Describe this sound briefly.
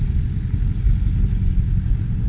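1998 Freightliner FLD 120 SD dump truck's diesel engine idling.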